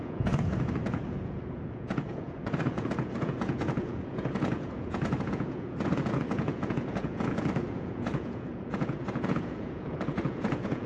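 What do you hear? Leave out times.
A dense, continuous barrage of fireworks.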